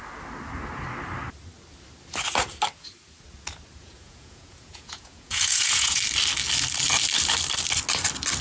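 A foil candy-powder sachet crinkles briefly as it is handled, then is torn open and crinkles continuously for about three seconds as its powder is shaken out into a plastic tray.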